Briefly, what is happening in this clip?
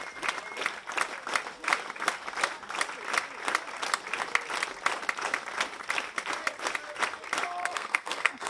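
Audience applauding with voices calling out in the crowd.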